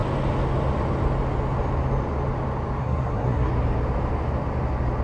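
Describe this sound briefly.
Diesel semi trucks (Peterbilt and Kenworth tractors) running steadily at highway speed, a low engine drone over road and wind noise.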